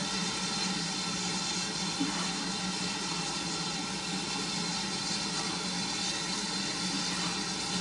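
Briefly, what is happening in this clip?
BR Standard Class 4 2-6-0 steam locomotive running slowly into a station.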